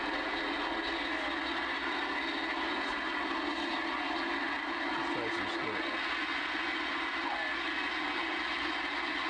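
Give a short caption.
Galaxy DX-2547 CB base station receiving through its speaker: a steady wash of band static and skip noise with faint, garbled distant voices and steady whistling tones, while the channel knob is turned.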